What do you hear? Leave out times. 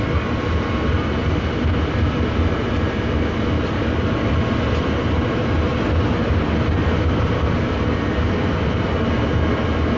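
Diesel train running, a steady low engine drone with rail noise.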